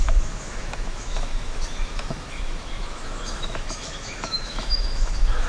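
Forest birds chirping and calling in short high notes, with scattered sharp clicks among them. Wind rumbles on the microphone underneath and grows stronger near the end.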